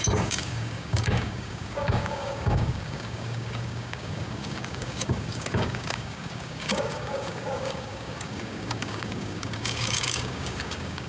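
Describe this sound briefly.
Metal clinks and taps of snap-ring pliers, a steel snap ring and a washer being fumbled onto a tractor's front axle spindle.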